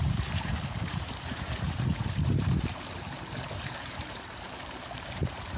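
Outdoor ambience by open water: a steady hiss with uneven low rumbling, loudest a couple of seconds in, and one short thump about five and a half seconds in.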